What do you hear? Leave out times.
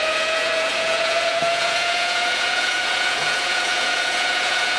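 Align T-Rex 600 ESP electric RC helicopter spooling up.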